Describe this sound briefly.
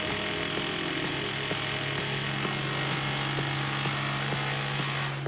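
DeWalt DCH033 18V brushless SDS-Plus hammer drill boring into a solid masonry wall, running steadily under load.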